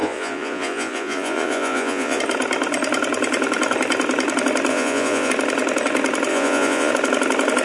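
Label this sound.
sewing machine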